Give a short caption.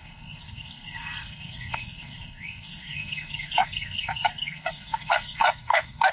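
Wild turkey yelping.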